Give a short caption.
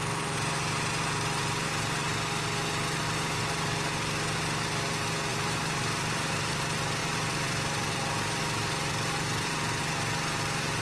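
Gasoline-engine inflator fan running steadily, blowing air into a hot air balloon envelope during cold inflation.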